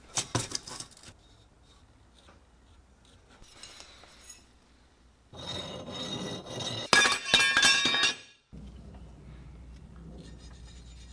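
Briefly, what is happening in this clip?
A flat hand file scraping on steel square tubing, with sharp clinks and ringing from steel pieces being handled.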